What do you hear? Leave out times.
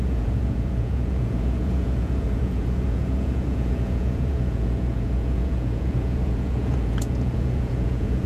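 Cabin drone of a de Havilland Canada Dash 8-100 in flight, heard from a window seat beside the engine.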